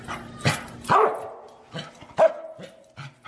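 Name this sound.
dog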